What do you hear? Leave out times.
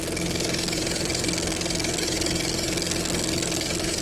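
An engine running steadily at idle, settled at an even pitch just after revving up.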